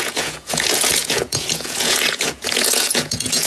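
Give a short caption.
Slime being pressed, squished and pulled apart by hand, making sticky clicks and crackly, crinkling pops.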